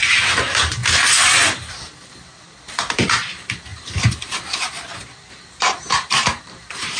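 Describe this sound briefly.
Irregular rustling and scraping with sharp clicks, the sound of packaging and small plastic parts being handled during unboxing.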